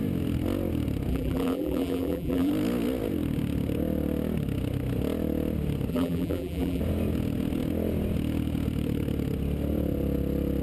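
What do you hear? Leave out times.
Honda XR400R dirt bike's air-cooled single-cylinder four-stroke engine running under riding load, its revs rising and falling again and again as the rider throttles up and eases off along the trail.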